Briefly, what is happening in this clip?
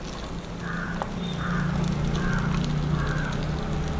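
A crow cawing repeatedly, about eight short calls. Under it is a low sizzle from the pan as mashed potato is stirred into fried onion and garlic with a wooden spatula.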